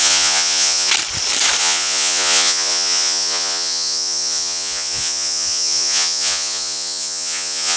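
Steady high-pitched insect chorus, with a few sharp knocks, the two loudest about a second in.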